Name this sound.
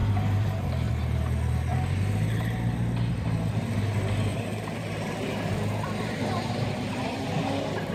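car engine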